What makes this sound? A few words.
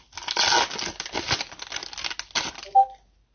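foil wrapper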